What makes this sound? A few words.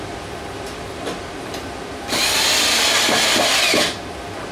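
drill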